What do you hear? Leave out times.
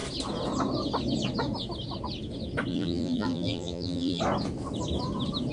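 A brood of young Cheonggye chicks peeping continuously in rapid, high, falling cheeps, with the mother hen clucking low as she forages among them.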